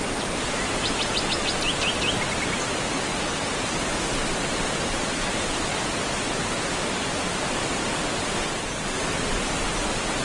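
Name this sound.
waterfall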